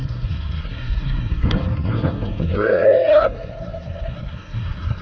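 Wind buffeting the microphone, a steady low rumble throughout. About three seconds in, a short rising whoop is the loudest moment. Just before it comes a single sharp click.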